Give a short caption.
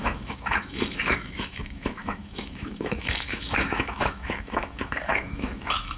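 A person chewing a mouthful of rotisserie chicken close to a clip-on microphone.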